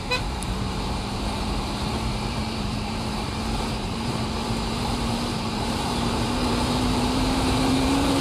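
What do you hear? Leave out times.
Motor vehicle on the move in traffic: steady engine and road noise.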